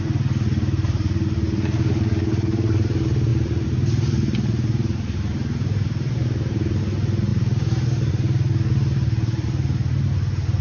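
A small engine running steadily, its level swelling and easing a little, with a thin steady high tone above it.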